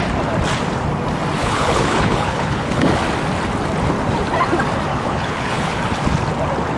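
Steady rushing noise of choppy lake water and wind on the microphone.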